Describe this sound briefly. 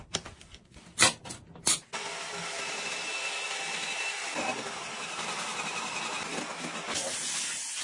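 A trigger spray bottle squirts a few times.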